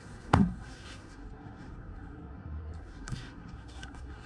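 Hands handling a phone and a plastic pry pick: one sharp knock about half a second in, then faint rustling and a small click a little past three seconds in.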